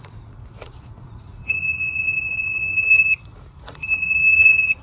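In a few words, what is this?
voltage tester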